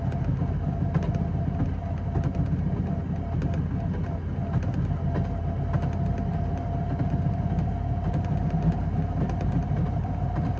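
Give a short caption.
Rail motorcar (speeder) running along the track: a steady engine and wheel noise with a constant whine and a scatter of clicks.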